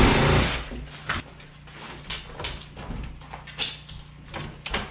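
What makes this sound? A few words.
power tool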